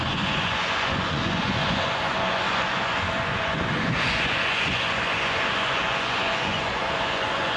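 Turbofan engines of an Embraer E-Jet airliner on final approach, a steady jet noise with a thin held tone through it.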